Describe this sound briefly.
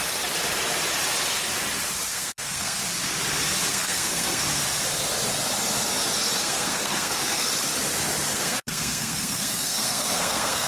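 LEGO toy train running on plastic track: its small electric motor whirs and its wheels rattle over the rails, heard as a continuous hissing noise that rises and falls in level. There are several brief dropouts.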